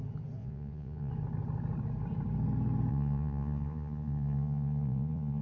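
Chevrolet Corvette C8's V8 through a Borla aftermarket exhaust, a deep steady rumble at low speed as the car drives off, swelling louder about two and a half seconds in.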